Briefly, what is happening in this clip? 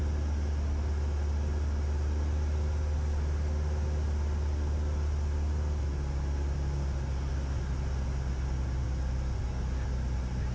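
Cessna 172's single piston engine and propeller droning steadily in cruise, heard inside the cabin.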